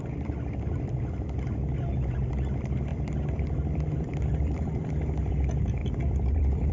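An engine running steadily with a low drone, growing somewhat louder toward the end.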